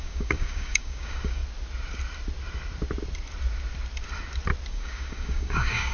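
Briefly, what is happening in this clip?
Steady wind rumble on a body-worn camera's microphone.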